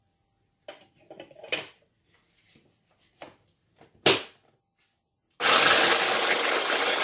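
Small electric mini food chopper grinding graham crackers into crumbs, starting about five and a half seconds in and running steadily and loudly. Before it, light clicks of cracker pieces dropped into the bowl and one sharp clack as the lid is fitted.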